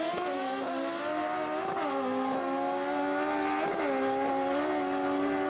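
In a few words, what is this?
motorcycle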